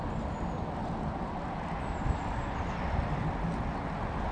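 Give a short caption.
Riding a recumbent bike along an asphalt road.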